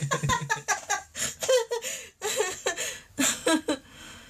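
People laughing in quick repeated bursts, a lower-pitched laugh at first and a higher-pitched one around two seconds in, trailing off into quiet near the end.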